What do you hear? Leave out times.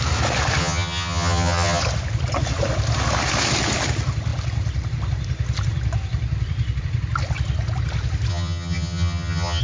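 Splashing and sloshing of shallow muddy water as hands grope in the mud and lift out a catfish.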